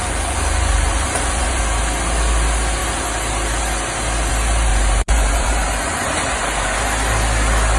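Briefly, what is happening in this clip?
Peddinghaus ABCM1250 beam coping machine running with a steady low hum and an even hiss.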